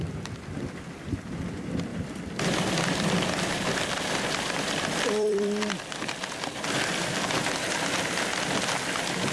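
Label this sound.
thunderstorm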